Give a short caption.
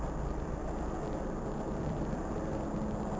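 Loud, steady engine drone with a deep rumble underneath.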